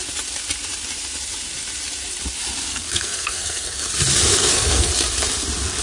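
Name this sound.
charcoal grill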